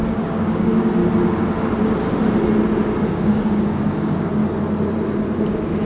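A vehicle engine running, a steady low hum that swells slightly in the middle.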